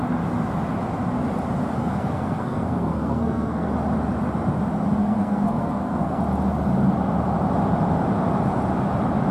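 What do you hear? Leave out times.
Road traffic noise: vehicles passing on the road over a steady low engine hum.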